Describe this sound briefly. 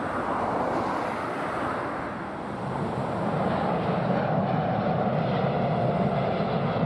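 Jet engines of a departing airliner at take-off power as it climbs away.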